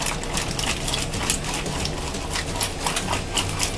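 Plastic zip-top bag crinkling and crackling irregularly as the marinade inside is squeezed and mixed by hand.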